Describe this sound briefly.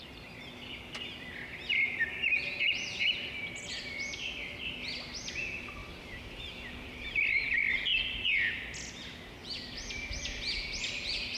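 Birds chirping and singing in quick high trills that come in repeated bursts.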